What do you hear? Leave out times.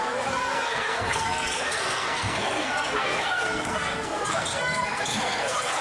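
Basketball dribbling and bouncing on a hardwood gym court during live play, with players and spectators shouting and talking, echoing in the gymnasium.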